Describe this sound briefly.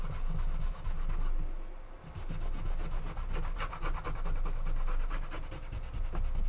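A brush rubbing paint across a textured paper clay panel on a tabletop, a dry scratchy scrubbing with a low rumble through the table.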